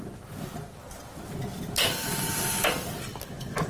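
Steam iron being handled and put down: a sharp click about halfway through, a faint hiss after it, then a second, softer click. The sounds are faint.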